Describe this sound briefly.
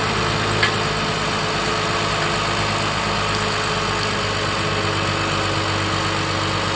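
International 955 tractor's diesel engine running steadily at low revs under the load of its crane lifting a fertiliser bag.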